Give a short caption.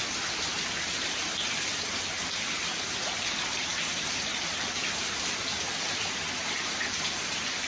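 Outdoor rain-style shower running, its water falling and splashing steadily onto the floor below.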